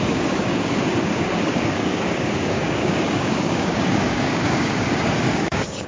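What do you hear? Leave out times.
Mountain stream rushing over rock ledges and small cascades, a steady rushing of water.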